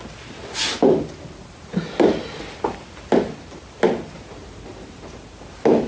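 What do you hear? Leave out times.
Fingers tapping and pressing on a large interactive touchscreen: about eight short, uneven knocks and taps.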